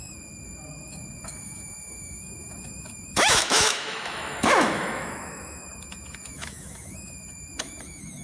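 Handheld power screwdriver driving screws into the massage chair's roller-mechanism frame: three short runs about a second apart, each winding down in pitch as it stops.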